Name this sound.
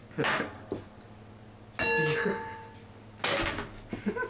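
clank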